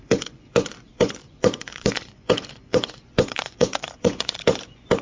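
A steady run of sharp knocks, a hard object striking a hard surface a little over twice a second, about thirteen strikes in an even rhythm.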